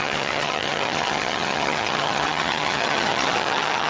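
Steady arena background noise in a near-empty basketball arena: an even wash of piped-in crowd sound with no distinct events, growing a little louder near the end.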